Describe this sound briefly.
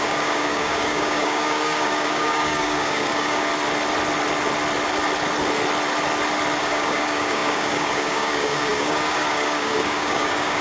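Push lawn mower's Briggs & Stratton Classic single-cylinder engine running steadily while mowing grass, its crankcase filled with peanut oil instead of motor oil.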